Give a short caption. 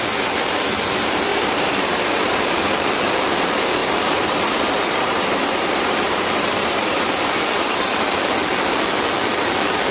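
Thermal spray gun firing continuously, a steady, even hiss of its flame jet as it sprays titanium over the zirconia thermal barrier coat on an exhaust manifold.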